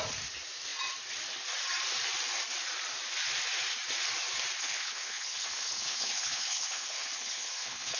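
Raw chicken pieces sizzling in hot sunflower oil in an iron kadai as they start to fry: a steady hiss, with a brief louder burst at the very start as the pieces go in.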